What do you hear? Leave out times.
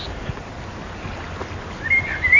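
Wild songbirds chirping and singing: many short calls sliding up and down in pitch.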